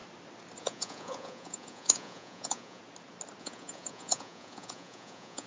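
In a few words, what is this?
computer keyboard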